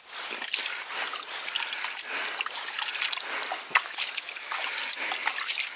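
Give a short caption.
Hands working in shallow, muddy water among sticks and dry grass: a continual run of small splashes and trickles with many little crackles.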